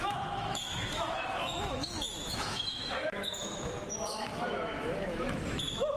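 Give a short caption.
Game sound of an indoor basketball game: the ball bouncing on the hardwood floor and players' voices, shouts and calls echoing in the gymnasium.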